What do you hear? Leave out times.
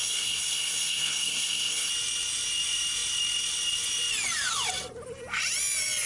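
Small benchtop wood lathe running with a steady high whine while a turning tool cuts a spinning cedar handle.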